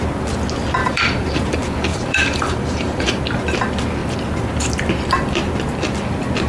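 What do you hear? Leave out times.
Scattered light clinks and taps of utensils against dishes over a steady low background hum.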